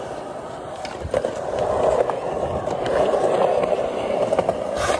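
Skateboard wheels rolling over smooth concrete: a steady noise that grows louder through the middle, with a few light clicks.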